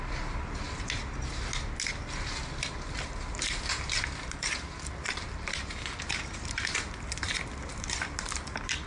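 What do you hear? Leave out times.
A metal spoon stirring and tossing a ceramic bowl of peeled kho palm fruits in a wet chili-and-seasoning dressing, with irregular clicks and scrapes against the bowl.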